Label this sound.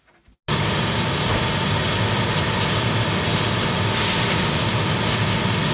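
frying pan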